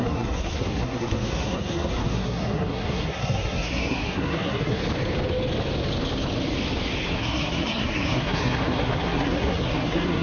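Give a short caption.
Sodi rental kart's engine running at racing speed, heard from onboard the kart.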